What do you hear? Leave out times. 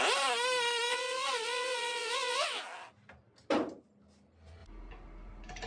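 Chainsaw engine revving and cutting into an oak burl in two long passes.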